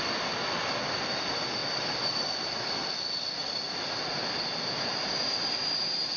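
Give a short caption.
Freight train box wagons and a towed, unpowered ScotRail Class 380 electric unit rolling past close by, a steady rumble of wheels on rail with a constant high-pitched wheel squeal.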